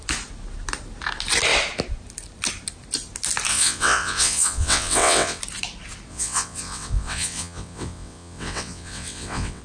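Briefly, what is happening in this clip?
Hands pressing, poking and stretching slime and soft clay: scattered sticky crackles and pops.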